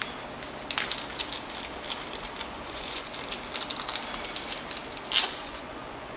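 Small M4x16 screws and printer parts being handled by hand: a run of light clicks and rattles, with one louder click about five seconds in.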